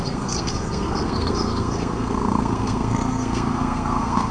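Helicopter circling overhead: a steady low drone of rotor and engine. Small birds chirp over it in the first second and again around three seconds in.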